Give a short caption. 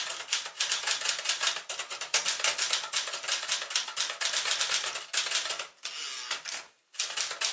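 Brother Echelon 89 portable typewriter, a 1973 version of the Brother JP-1 design, being typed on at a brisk pace. The typebars strike in a rapid run of clicks, broken by a few short pauses.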